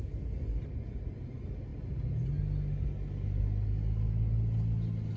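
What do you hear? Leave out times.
Car cabin noise: a steady low engine and road rumble inside a moving car.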